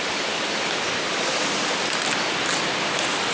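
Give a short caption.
Steady rush of a nearby stream, with a few faint, light ticks and rustles as plants are pushed aside.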